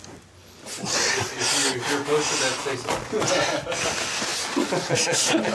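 Muffled, indistinct voice sounds and breathing starting about half a second in, with no clear words, and a single sharp click about two and a half seconds in.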